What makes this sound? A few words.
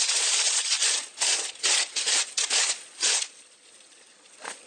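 brushing foil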